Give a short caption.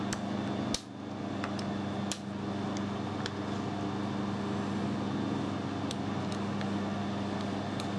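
Metal lathe running steadily with a constant hum, and sharp clicks and taps scattered throughout as a hand tool is worked against the bronze casting in the chuck.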